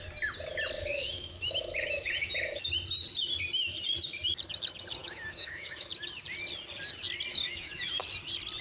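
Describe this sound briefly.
Birds chirping over a faint outdoor hush.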